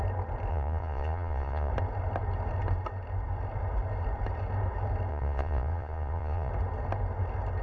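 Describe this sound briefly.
Steady wind rush and road rumble picked up by a handlebar-mounted GoPro on a bicycle rolling along asphalt, with a deep, constant buffeting and a few small clicks and rattles from the bike.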